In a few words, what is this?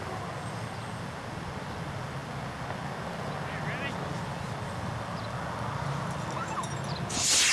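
dog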